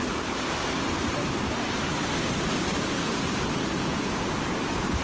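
Small lake waves breaking and washing up a sandy beach, a steady rush of surf. Right at the end, wind starts buffeting the microphone with a low rumble.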